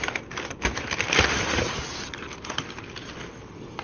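Crumpled brown kraft packing paper being pulled and pushed aside in a cardboard box, rustling and crackling, busiest about a second in and then lighter.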